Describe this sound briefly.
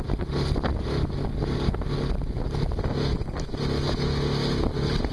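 Gusty wind buffeting the microphone over choppy lake water from an open boat, with a steady low drone underneath.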